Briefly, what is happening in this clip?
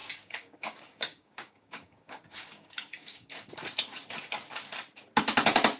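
Slime squeezed and pressed by hand.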